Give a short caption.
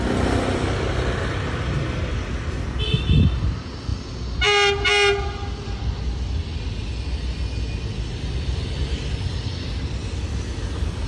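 Diesel locomotive horn.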